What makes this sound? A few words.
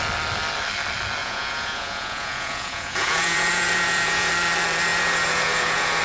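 RC car engine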